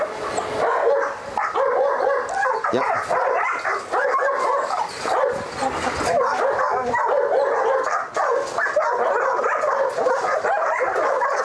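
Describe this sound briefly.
Dogs barking, yipping and whining without a break, the calls overlapping.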